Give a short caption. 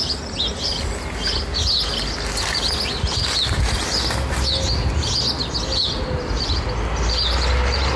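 Small birds chirping and twittering over and over, with a low outdoor rumble underneath that swells now and then.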